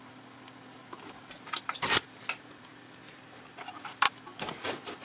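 Soldering iron tip scraping and tapping against a soldered metal tab on a metal enclosure while the solder is melted: a cluster of sharp metallic clicks and scrapes about one and a half seconds in and another about four seconds in, over a faint steady hum.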